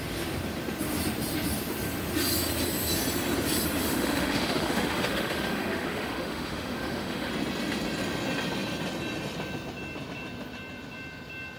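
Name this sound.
freight train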